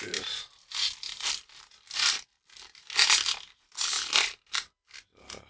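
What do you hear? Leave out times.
A 2023 Bowman baseball card pack's wrapper crinkling and rustling in the hands as it is torn open, in a run of sharp crackles.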